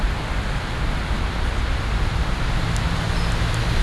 Musée dOrsay, Paris, France - (375) Soundwalk through the south side of the Seine
Soundwalk through the south side of the Seine to the Musée d'Orsay.
recorded with Soundman OKM + Sony D100
sound posted by Katarzyna Trzeciak
Île-de-France, France métropolitaine, France, 25 September